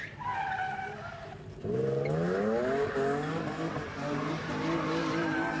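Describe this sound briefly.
Infiniti G35 coupe's V6 engine revving hard, its pitch swinging up and down again and again as the car drifts in circles, with tyres squealing and skidding on asphalt.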